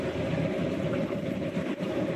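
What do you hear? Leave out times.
Sweet potato fritters (timus) deep-frying in a large wok of oil at medium heat, the oil bubbling and sizzling steadily over a low rumble.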